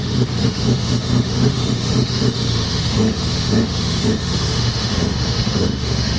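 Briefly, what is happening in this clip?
Scania R620 truck's V8 diesel engine being revved hard and held at high revs, loud and steady throughout.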